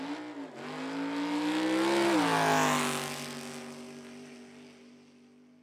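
A sampled car engine revving: the pitch climbs for about two seconds, then drops and dies away.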